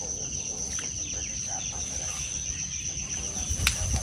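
Insects keeping up a steady, high-pitched chorus, with a sharp click and a few low thumps near the end.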